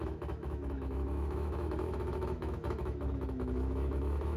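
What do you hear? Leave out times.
A car engine being revved over and over in slow swells, each rising and falling back, over a steady deep rumble. A few sharp pops or clicks come through.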